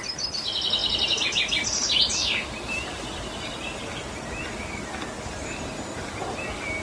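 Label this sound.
bird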